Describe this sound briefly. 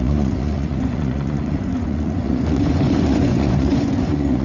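City bus running along, heard from on board: a steady low engine and road hum, with a few louder swells of noise.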